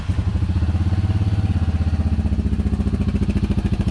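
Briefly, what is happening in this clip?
Honda Pioneer 700 side-by-side's single-cylinder engine breathing through a free-flowing aluminum exhaust tip. It first runs under load while driving, its pitch changing in steps.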